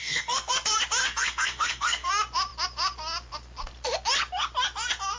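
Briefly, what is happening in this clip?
High-pitched hearty laughter.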